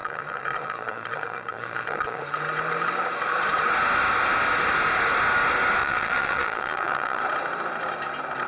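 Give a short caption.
Figure-8 race car engine running and revving up and down, heard from the hood with its open air cleaner beside the microphone.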